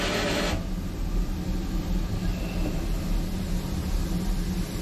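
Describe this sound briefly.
Steam locomotive 78022, a BR Standard Class 2MT, pulling away with its cylinder drain cocks open: two long loud hisses of blowing steam.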